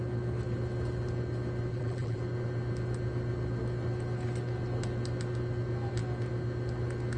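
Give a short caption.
A steady low hum throughout, with scattered faint clicks and crunches of a rat gnawing poison bait pellets.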